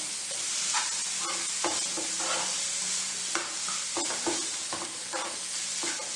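Metal spoon stirring grated paneer, mashed potato and spices in hot oil in a frying pan: a steady sizzle with irregular scrapes of the spoon against the pan, about one or two a second.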